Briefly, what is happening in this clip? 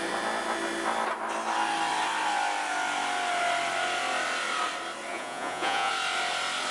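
Electric centrifugal juicer running at high speed and grinding spinach as it is pushed down the feed chute.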